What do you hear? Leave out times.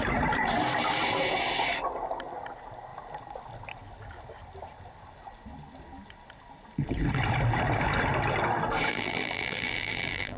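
Scuba diver breathing through a regulator underwater.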